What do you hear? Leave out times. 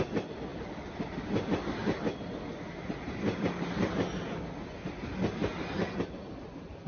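TTC Toronto Rocket subway train running along open track, its wheels clicking over rail joints with a low pulsing hum underneath.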